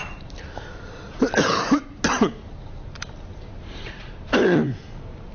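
A man coughing: two quick coughs about one and a half seconds in, and another cough or throat-clear near the end.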